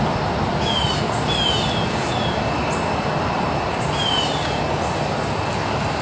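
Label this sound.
bird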